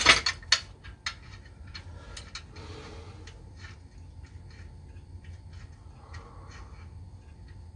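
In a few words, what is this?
tools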